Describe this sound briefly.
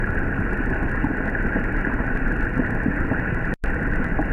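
Rain falling into a swimming pool: a steady hiss of drops on the water with small scattered ticks, dull-sounding with no high end.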